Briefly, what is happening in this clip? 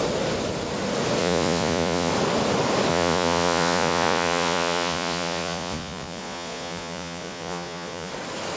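Sea surf breaking and washing up a sandy beach.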